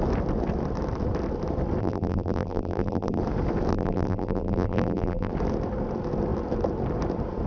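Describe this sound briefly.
Wind buffeting the microphone of an action camera riding on a road bicycle at racing speed: a steady, dense rumble.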